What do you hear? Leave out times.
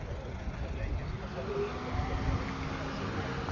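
Low rumble with faint background voices.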